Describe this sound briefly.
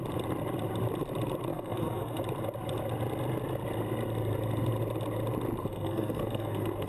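Adventure motorcycle engine running steadily under way on a gravel road, its note rising and falling a little with the throttle, over a constant rush of road noise.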